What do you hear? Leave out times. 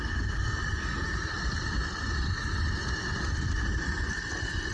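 Butter sizzling steadily in a hot cast-iron skillet, with a few light clicks of a spoon against the pan, over a low rumble of wind.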